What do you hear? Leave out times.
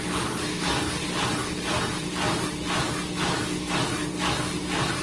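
GE GTW335ASN0WW top-load washer agitating a full load.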